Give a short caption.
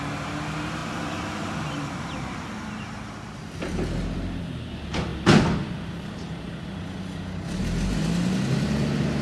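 Garbage truck engine idling.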